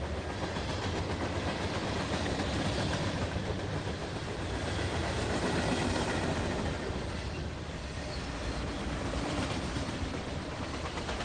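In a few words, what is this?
freight train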